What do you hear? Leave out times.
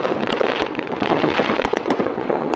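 Many fireworks and firecrackers going off at once across a town, their countless bangs and crackles merging into one continuous, unbroken crackle.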